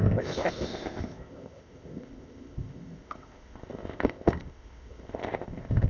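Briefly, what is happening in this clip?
A scuba diver breathing through a regulator underwater.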